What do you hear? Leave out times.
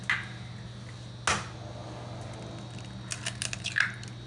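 Eggs cracked by hand into a glass mixing bowl.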